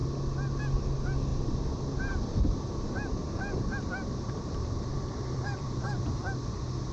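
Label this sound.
goose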